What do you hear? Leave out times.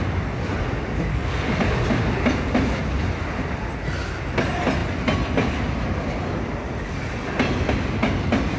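Freight train of covered hopper wagons rolling past close by, the wheels beating a steady clickety-clack over the rail joints.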